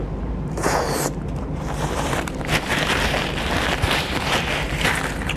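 Paper tissue rustling and crinkling as it is rubbed across the mouth, over close-miked chewing. A short rustle about a second in, then a longer run of crackly scratching.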